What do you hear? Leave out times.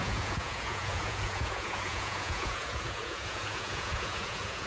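Artificial waterfall pouring into a shallow pool: a steady rush of falling water splashing down.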